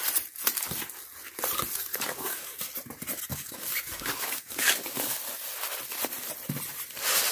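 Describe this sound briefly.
Plastic packaging crinkling and rustling as it is handled and unwrapped.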